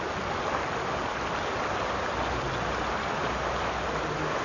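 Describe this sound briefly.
Mountain river rushing steadily over its bed, a loud, even wash of water.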